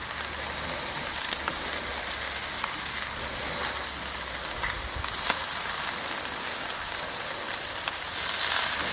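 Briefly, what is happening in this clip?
Meat skewers and bacon-wrapped patties sizzling on a hot charcoal grill: a steady hissing sizzle with a few sharp crackles.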